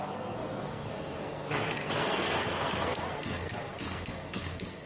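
Hammer blows on the flange of a sheet-metal fuselage former clamped in a bench vise, knocking the metal over the inner curve of the former. The sharp strikes begin about three and a half seconds in and come about two or three a second.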